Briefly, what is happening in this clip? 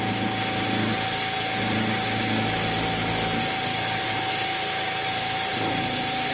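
Harbor Freight mini mill running.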